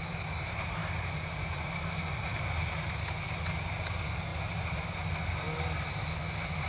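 Combine harvester running, a steady mechanical drone with a rough low rumble under a constant higher hum.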